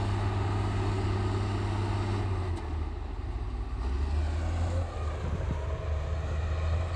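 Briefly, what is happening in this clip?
Crawler bulldozer's diesel engine running, its low drone dropping and building again several times through the stretch.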